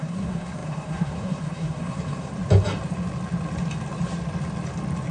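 Eggplant and dried-seafood stew simmering in a stainless steel pot on low heat, with quiet steady bubbling over a low steady hum. There is one brief knock about halfway through.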